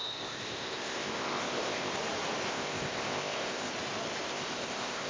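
A referee's whistle holds one steady high note and stops about a second in. Under it and after it runs a constant wash of indoor pool-hall noise: splashing water and crowd voices, blurred together by echo.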